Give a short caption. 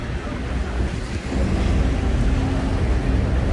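City street ambience: a steady low rumble of traffic, with wind buffeting the microphone.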